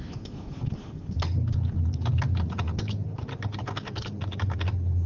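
Typing on a computer keyboard: a quick run of keystrokes beginning about a second in, entering numbers, over a low steady hum.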